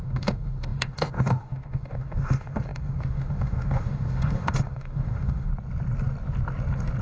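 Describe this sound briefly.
Mountain bike riding fast on dirt singletrack: steady wind rumble on the microphone and tyre noise, with scattered sharp clicks and rattles as the bike goes over bumps.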